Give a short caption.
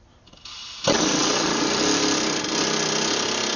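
Pneumatic air hammer driving a new intake valve guide into a Mopar 318 cast-iron cylinder head.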